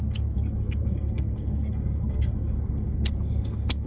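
Steady low hum of a car cabin with the engine and air conditioning running, over small scattered clicks and smacks of someone eating crawfish, with one sharper click near the end.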